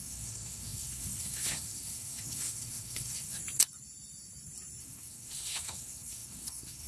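Steady high-pitched chirring of forest insects, with a few soft rustles from leaves and leaf litter being brushed, and one sharp click a little over three seconds in.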